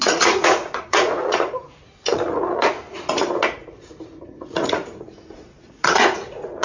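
Toy gun being fired repeatedly, a series of sharp plastic clacks at irregular intervals, some in quick runs of two or three. The gun is now feeding its bullets smoothly.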